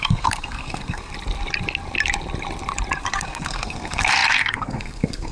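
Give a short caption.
Underwater recording.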